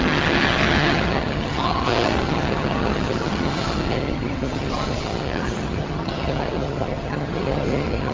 atmosphere recording of the foyer of the zkm (center for art and media technology)in karlsruhe - an info center and open space cafe area with accompanied book shop
soundmap d - topographic field recordings und social ambiences
4 June 2010, 10:47